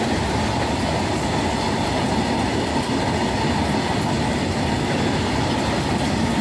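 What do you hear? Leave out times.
A goods train of covered box wagons running past at speed: a steady, loud noise of steel wheels on the rails.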